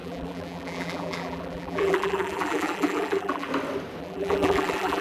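Rattling mechanical whirring in two bursts, about one and a half seconds in and again near the end: a CNC y-axis roller chain running over its sprockets as the gantry is moved along the axis.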